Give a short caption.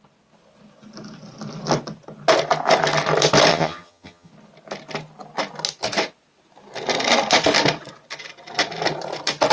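Glass marbles rolling along cardboard tracks of a marble run, in irregular spells of rolling clatter with sharp clicks and knocks as they drop and strike hex nuts and one another.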